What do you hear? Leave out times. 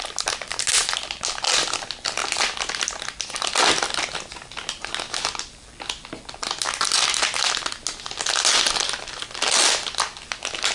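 Plastic wrapper of a trading-card rack pack crinkling and crackling in irregular bursts as it is pulled open and handled.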